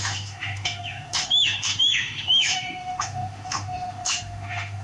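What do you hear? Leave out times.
Small clicks of a plastic spoon and mouth sounds from eating dahi puri.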